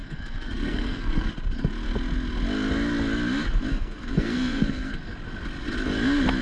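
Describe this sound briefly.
Enduro dirt bike engine revving up and down over and over, its pitch climbing in repeated runs, with frequent knocks and rattles.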